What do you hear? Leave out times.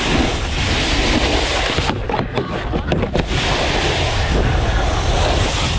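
Wind rushing over the microphone of a snowboarder's body-mounted camera while riding down the slope, mixed with the steady hiss and scrape of the snowboard's base and edges on the snow.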